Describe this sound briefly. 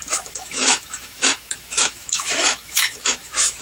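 A person chewing crisp raw vegetables and lettuce.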